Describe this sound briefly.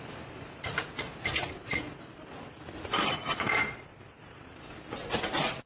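A stainless-steel mixer-grinder jar being handled: scattered metallic clinks and knocks in short clusters, with quiet between.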